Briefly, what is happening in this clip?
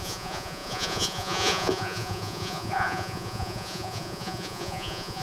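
Hollow clay bricks knocking sharply as they are set down on a brick roof.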